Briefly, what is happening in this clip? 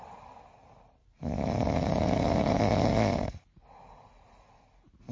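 Snoring.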